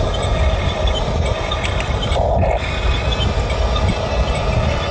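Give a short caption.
Huina radio-controlled toy bulldozer's electric drive motors and gearboxes whining steadily as it crawls on its tracks, pushing sand with its blade, with a low rumble underneath.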